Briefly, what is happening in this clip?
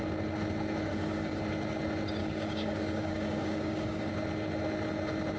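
Combine harvester running while its unloading auger pours shelled corn into a grain cart: a steady mechanical hum with several held tones.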